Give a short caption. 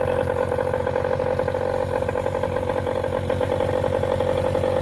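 Mariner 15 hp outboard motor running steadily out of the water on a hose-fed flushing kit, its exhaust open to the air.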